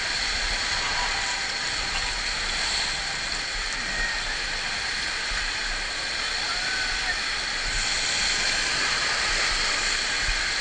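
Steady rush of whitewater rapids churning around an inflatable raft, with a low rumble underneath.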